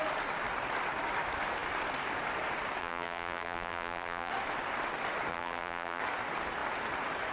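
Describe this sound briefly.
Concert audience applauding, a dense, steady clapping for the pianist's bow.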